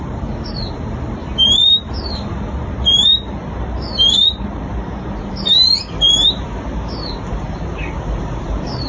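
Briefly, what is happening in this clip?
Caged oriental magpie-robin singing.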